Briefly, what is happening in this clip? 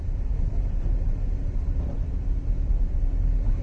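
Steady rumble and hum of a ferry's engines heard from the open deck.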